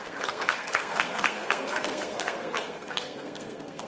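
Audience applauding: many overlapping hand claps that thin out and fade near the end.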